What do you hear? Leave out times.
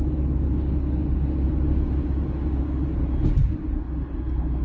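Steady low road and engine rumble inside a moving car's cabin at highway speed, with a few brief knocks now and then.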